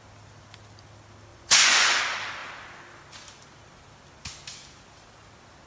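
.22 LR rifle shot about one and a half seconds in: one sharp crack that echoes and fades over about a second through the woods. A couple of faint clicks follow nearly three seconds later.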